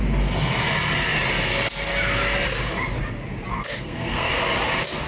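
A squeegee rubbing over film on a scooter headlight: several rubbing strokes that swell and fade, with sharp clicks about one and a half, two and a half, three and a half and four and a half seconds in.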